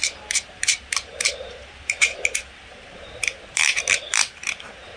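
Plastic fidget pad worked with the fingers: an irregular string of small clicks, louder around four seconds in.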